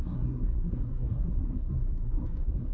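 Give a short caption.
Steady low road and engine rumble inside a compact car's cabin as it drives along.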